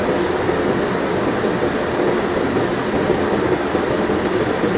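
Steady whirring hum of equipment fans, with a few faint ticks.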